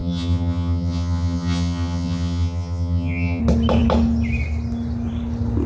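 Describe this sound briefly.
Small Harbor Freight 1-1/4 cubic foot electric cement mixer running with a steady hum while it mixes a batch of concrete.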